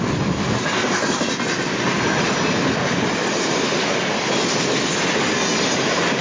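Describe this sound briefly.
Freight cars of a CN train rolling past close by: a steady rattle and rumble of steel wheels on rail, with regular clicks over the rail joints.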